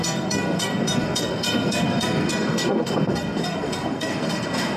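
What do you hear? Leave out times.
Union Pacific grain train's covered hopper cars rolling past close by, wheels clattering and rumbling on the rails.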